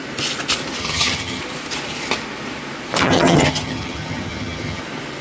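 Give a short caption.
Paper rustling as the pages of a printed laptop manual are handled: light crinkles and ticks.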